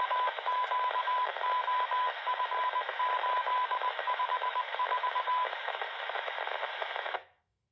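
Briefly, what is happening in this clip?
A Uniden BC125AT scanner's speaker opens its squelch on a narrowband FM signal and plays hissing static. Through most of it runs a keyed tone of long and short beeps in a Morse-code-like pattern.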